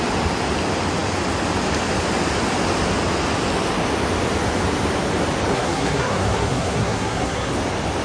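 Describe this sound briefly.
River water rushing over a rocky cascade and low weir.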